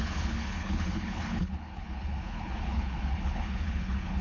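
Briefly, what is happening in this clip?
Heavy wind buffeting the microphone, with road and engine noise from an open-top Jeep at highway speed.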